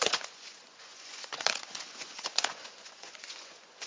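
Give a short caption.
A dead, rotten standing snag cracking and snapping as it is pushed over and broken.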